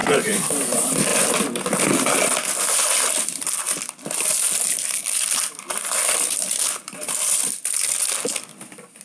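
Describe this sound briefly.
Foil wrappers of Bowman Draft baseball card packs crinkling in repeated bursts as the packs are handled and torn open.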